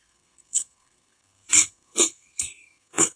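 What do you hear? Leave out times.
Small snail shells being cracked one by one with a stone on a concrete floor.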